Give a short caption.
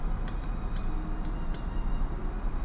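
Scattered clicks from a computer keyboard and mouse.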